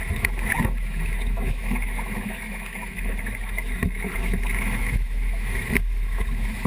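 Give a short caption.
Strong wind buffeting the microphone mixed with water rushing and spraying along the hull of a 29erXX skiff sailing fast in about 30 knots of wind, with a few sharp knocks.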